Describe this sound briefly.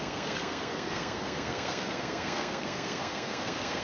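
Ocean surf.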